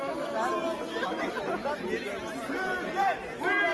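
Crowd of students chattering and calling out over one another, with louder shouting from several voices near the end.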